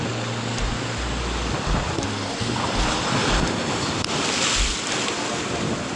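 Rough seawater surging and breaking against a rock seawall, with strong wind buffeting the microphone in uneven gusts.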